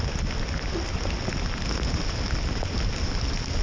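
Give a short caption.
Rain pattering steadily, with many scattered drops ticking sharply.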